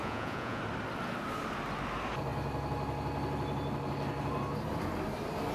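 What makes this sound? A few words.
siren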